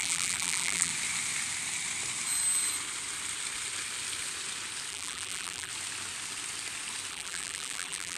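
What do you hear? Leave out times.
Steady rain falling on garden foliage and grass: an even hiss that slowly grows quieter.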